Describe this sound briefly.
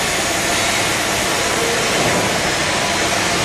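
TIG welding on a stainless steel shell with purging gas flowing.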